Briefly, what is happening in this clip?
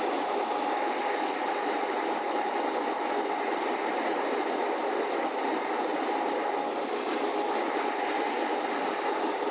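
Steady jet airliner cabin noise during descent: engine hum and rushing air heard from inside the cabin, with a few faint steady tones running through it.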